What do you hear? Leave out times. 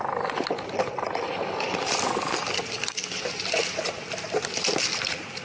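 Dry leaf litter crackling and rustling in scattered, uneven clicks as a baby macaque shifts about on it beside its mother.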